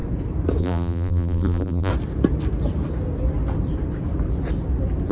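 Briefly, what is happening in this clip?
Tennis racket hits on the ball during a rally.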